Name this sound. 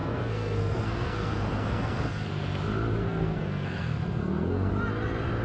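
dirt bike engine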